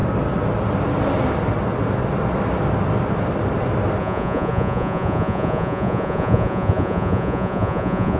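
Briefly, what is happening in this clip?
Steady driving noise inside the cabin of a Citroen Ami small electric car: road and tyre noise with faint whining tones that drift slowly in pitch.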